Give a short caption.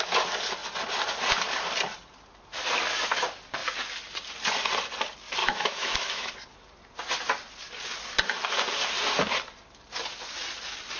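Metal engine parts clinking and clattering as they are handled and set down.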